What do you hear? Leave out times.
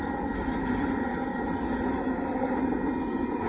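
Double-stack intermodal freight cars rolling past at close range: a steady rumble and rattle of steel wheels on rail with scattered clicks, the grade-crossing bell ringing underneath.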